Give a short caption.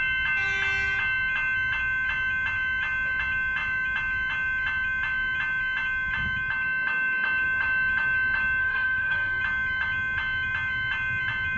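Level crossing warning bells ring steadily and repetitively while a Metro X'Trapolis electric multiple-unit train approaches.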